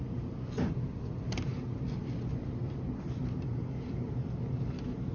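Steady low machine hum, with two short clicks about one and one and a half seconds in.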